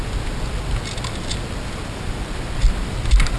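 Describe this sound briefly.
Climbing hardware being handled during a trad climb: scattered metallic clicks and clinks of carabiners and wired nuts.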